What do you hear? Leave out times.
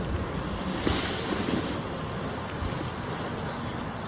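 Wind on the microphone outdoors.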